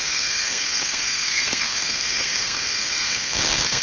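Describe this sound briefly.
Shop vacuum running, its hose sucking up debris around a freshly drilled hole in the laser cutter's sheet-metal chassis, with a few faint short squeaks.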